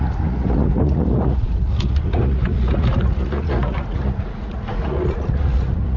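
Wind buffeting the microphone over sea water sloshing and splashing around the boat's stern, with scattered small clicks and knocks.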